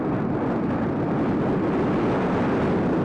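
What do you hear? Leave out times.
Wind rushing over the microphone, with road rumble, while riding an electric scooter. The noise is loud and steady.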